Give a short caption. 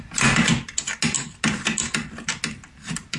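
Ratchet wrench clicking in short irregular runs as a snowmobile's rear track adjuster bolt is turned to tighten the track.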